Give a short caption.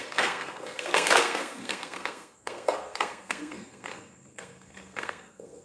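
Rustling and scuffing with irregular light taps and knocks as cord is handled around wrists tied behind a plastic chair's back.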